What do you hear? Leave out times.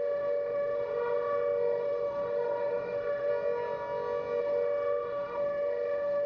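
Emergency alert siren sounding loudly on a steady two-note chord.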